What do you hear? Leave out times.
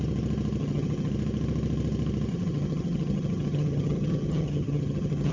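2017 KTM 1290 Super Duke R's 75-degree V-twin, just started, idling steadily through a freshly fitted aftermarket Oopart exhaust.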